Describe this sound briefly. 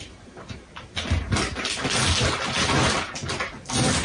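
Clear plastic vacuum storage bag rustling and crinkling in the hands as its zip seal is pressed shut with a slider clip, with a few sharp clicks.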